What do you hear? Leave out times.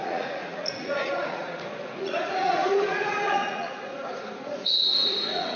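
Voices calling out across a large gym.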